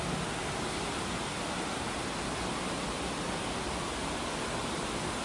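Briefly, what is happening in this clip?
Steady rush of running water from an underground cave stream and its waterfalls.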